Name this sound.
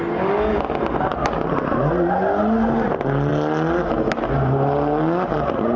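car engine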